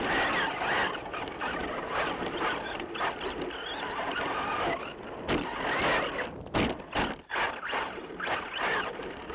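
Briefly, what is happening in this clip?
Onboard sound of a radio-controlled off-road car racing on a dirt track. The drivetrain whines up and down with the throttle, under constant rattling and sharp knocks from the chassis over bumps and jumps.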